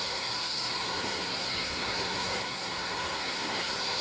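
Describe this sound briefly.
Boeing 747-400 freighter's four turbofan engines whining steadily at low power as it taxis.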